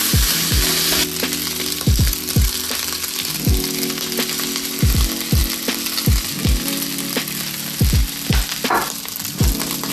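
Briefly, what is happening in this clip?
Egg fried rice sizzling as it is stir-fried in a hot wok, with repeated sharp clacking and scraping strokes against the wok.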